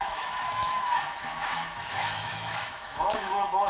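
A moment of silence at the cut, then steady room noise with faint, indistinct voices in the background.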